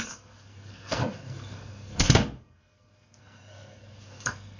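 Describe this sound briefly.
A handful of separate sharp knocks and clatters.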